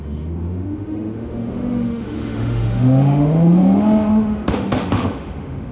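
Audi R8's V10 engine accelerating away, its note climbing steadily in pitch over about two seconds, then a few sharp cracks as it comes off the throttle.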